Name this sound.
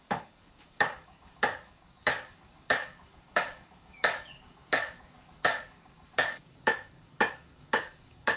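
tool strikes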